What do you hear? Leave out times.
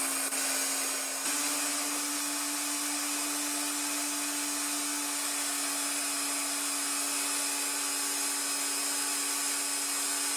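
Dyson handheld vacuum running steadily as dust extraction beside a small CNC lathe in operation: a constant motor whine over a rushing hiss.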